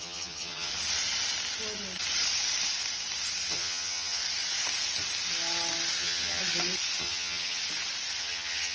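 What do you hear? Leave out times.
Eri silkworm pupae frying in hot oil with onion, garlic and green chilli in an iron kadai, stirred with a metal spatula.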